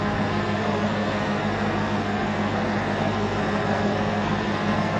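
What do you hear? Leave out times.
Semi truck's diesel engine running steadily with the hydraulics that unload the trailer's gypsum load.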